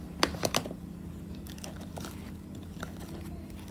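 Plastic screw-on lid of an Elmer's Gue slime jar being twisted open: a few faint, sharp clicks in the first second, then faint handling sounds.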